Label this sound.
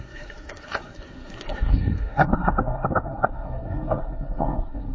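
water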